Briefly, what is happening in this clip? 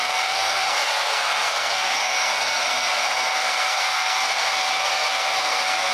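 Band saw running steadily with a steady whine as a metal block is fed into its blade.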